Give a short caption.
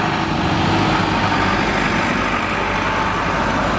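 A convoy of ambulances and emergency trucks driving past one after another, with steady engine and tyre noise.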